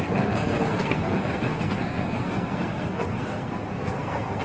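Miniature kiddie train rolling along its narrow steel track, a steady rumble of wheels on rails.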